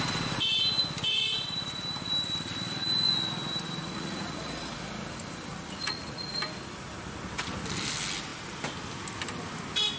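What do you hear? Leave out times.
Busy street noise.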